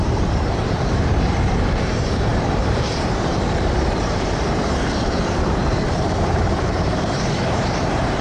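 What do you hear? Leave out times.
Westland Sea King helicopter's twin turboshaft engines and main and tail rotors running at high power as it hovers low. The noise is loud and steady.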